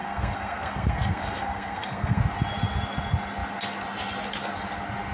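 Hands rummaging inside a cylindrical smartwatch box and lifting out the paper warranty card and manual, giving irregular soft handling bumps and paper rustles, with a sharper click about three and a half seconds in, over a steady faint hum.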